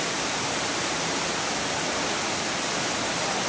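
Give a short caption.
Steady, even hiss of falling water, unbroken, with no animal calls or other events.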